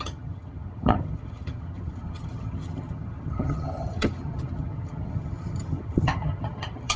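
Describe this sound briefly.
Light metallic clicks and knocks over a low steady rumble.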